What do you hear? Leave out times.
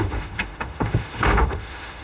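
Knocks and thumps of wooden cabin panels and boards being handled, with three loud knocks among lighter taps.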